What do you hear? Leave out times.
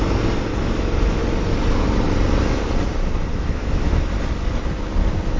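Wind rushing over the microphone of a moving motorcycle, with the bike's engine running steadily underneath.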